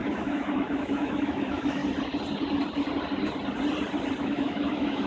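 Steady hum of a Siemens Class 700 electric multiple unit standing at the platform, its onboard equipment running, heard as an even low drone with one strong pitch.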